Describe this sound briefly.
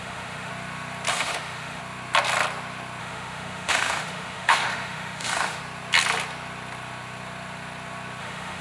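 Small gasoline engine running steadily, driving a guadua bamboo half-canoe cutting and polishing machine. About a dozen short harsh bursts as the bamboo culm is pushed into the cutter.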